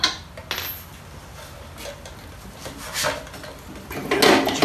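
Metal parts clinking and tapping as the front axle and spacer are worked into a Harley-Davidson Road King's front wheel and fork: a few light clicks at first, then louder ringing metal clatter about four seconds in.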